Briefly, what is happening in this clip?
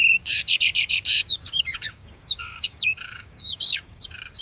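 Magpie-robins singing and calling: a busy stream of quick, varied whistles and chirps.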